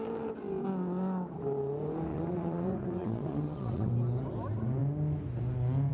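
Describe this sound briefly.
Classic rally car engines revving hard on a dirt stage, the pitch climbing and dropping again and again through gear changes and lifts off the throttle.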